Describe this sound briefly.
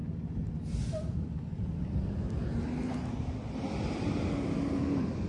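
2023 IC CE school bus driving, heard from the front seat inside the cabin: steady engine and road noise.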